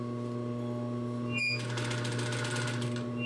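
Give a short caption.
Industrial sewing machine with a welt foot stitching a pillow seam through thick layers of fabric and twist cord trim.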